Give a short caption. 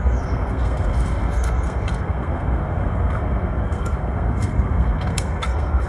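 Steady low wind rumble on the microphone, with scattered light clicks and knocks.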